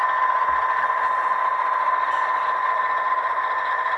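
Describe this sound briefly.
Model diesel locomotives running along the track: a steady, even whine with a light rattle and a few faint clicks.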